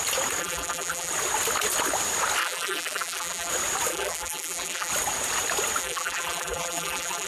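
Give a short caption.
Shallow stream running steadily over rocks, with splashes and sloshes now and then as a plucked whole chicken is washed and handled in the water.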